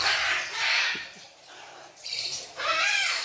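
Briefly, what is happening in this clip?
Yellow-crested cockatoo screeching: a run of six or seven loud, harsh calls in quick succession, some rising and falling in pitch.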